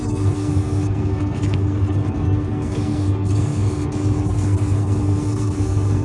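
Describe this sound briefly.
Wood lathe running with a steady hum, spinning a small wooden drawer knob in a chuck while hand turning tools cut it, the cutting coming and going as a scratchy hiss.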